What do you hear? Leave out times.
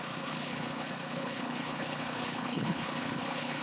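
Small engine running steadily at a constant speed.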